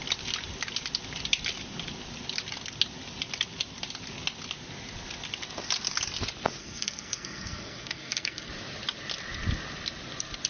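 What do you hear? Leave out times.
Hail falling: many small hailstones striking hard surfaces as a dense, irregular patter of sharp clicks over a steady hiss.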